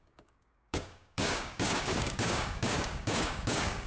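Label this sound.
hammer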